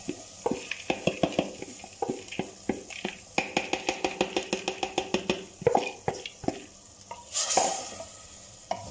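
Soaked dal being tipped from a plastic bowl into a clay pot: a quick run of sharp clicks and taps with a short ringing after each, about five a second at the fastest, as the bowl is tapped and scraped out against the pot. Near the end a wooden spoon swishes through the wet lentils, stirring them in.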